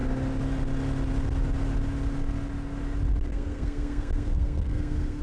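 Boat engine pulling the boat up to running speed, a loud steady drone whose pitch climbs slowly as it gathers speed.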